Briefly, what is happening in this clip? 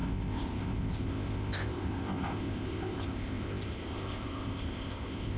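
Kinkisharyo P3010 light rail vehicle running on the track, heard from the front cab: a steady rumble of wheels and running gear, with a few light clicks and a faint whine that falls slowly in pitch.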